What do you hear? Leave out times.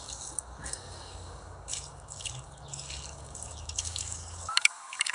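Liquid nettle manure dripping and trickling from a ladle onto garden soil, faint.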